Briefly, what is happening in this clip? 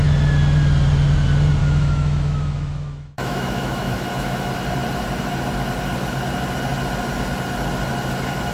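Buk-M1 tracked missile launcher vehicle running steadily with a deep hum and a high whine that slides down in pitch.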